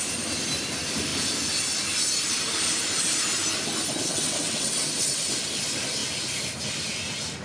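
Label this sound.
freight train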